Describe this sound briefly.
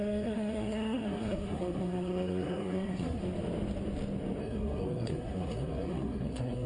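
Subaru Impreza STI rally car's turbocharged flat-four engine heard from inside the cabin under hard acceleration, the revs climbing and dropping back at each gear change.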